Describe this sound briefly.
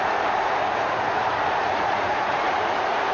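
Football crowd cheering after a goal: a steady, even wall of noise with no single voices standing out.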